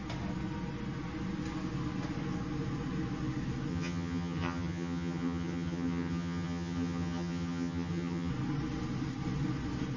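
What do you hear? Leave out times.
Marinated beef steaks sizzling on hot grill grates over a steady low hum, with a few light clicks and knocks scattered through.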